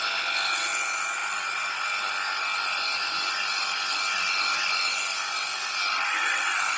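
Cordless battery pressure washer (Xenon HPW2160, 21V) running steadily, its motor and pump whining while it sprays soap foam through a foam-cannon bottle, with the hiss of the spray.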